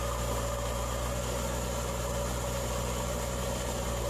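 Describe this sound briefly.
Diesel engines of an Eicher 485 tractor and a JCB backhoe loader running together at a steady pace.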